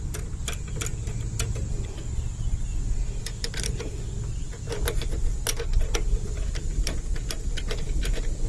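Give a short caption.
Clicks and clinks of metal parts and tools being handled while a new carburetor is fitted to a small engine.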